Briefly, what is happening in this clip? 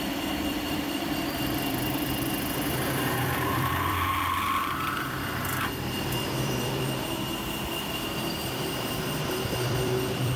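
CNC metal spinning lathe running while its forming roller presses a mild steel blank down onto the spinning mandrel.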